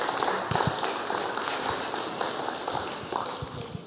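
A congregation applauding, a dense patter of claps that slowly dies away toward the end.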